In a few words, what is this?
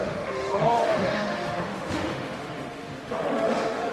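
basketball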